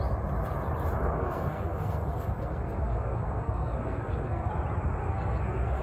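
Steady outdoor background noise: an even low rumble with a faint hiss above it and no distinct events.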